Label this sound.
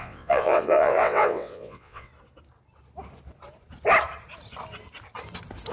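dog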